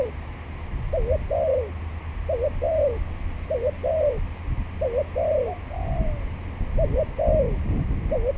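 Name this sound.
dove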